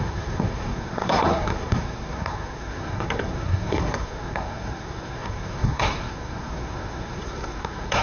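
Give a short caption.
A metal spoon stirring semolina pancake batter in a bowl to break up lumps.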